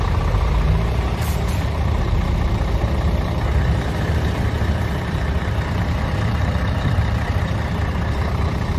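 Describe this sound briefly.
Scania R truck's Euro 6 diesel engine idling steadily, heard close up with the cab tilted and the engine bay open.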